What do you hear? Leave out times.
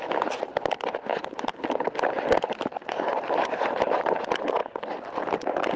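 Handling noise from a small camcorder: clothing rubs and scrapes against its microphone, with irregular clicks and knocks as it is moved about and fitted on.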